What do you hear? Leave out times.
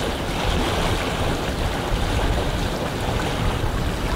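Aquarium water trickling faintly and steadily as it circulates in the tank.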